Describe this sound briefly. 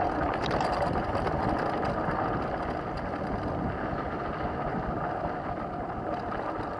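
Mountain bike rolling over a dirt trail.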